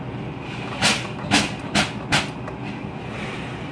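Hamilton Beach steam iron spitting four short bursts of steam and water, starting about a second in, over a faint steady hiss. This is a cleaning flush: the bursts push out dark mineral deposits left by hard water.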